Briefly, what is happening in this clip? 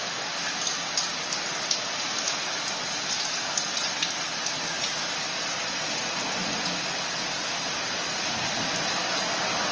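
Heavy rain falling in a steady rushing hiss.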